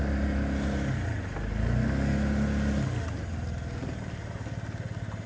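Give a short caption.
Honda Giorno 49cc four-stroke scooter engine running, its pitch falling and rising several times as it slows and speeds up.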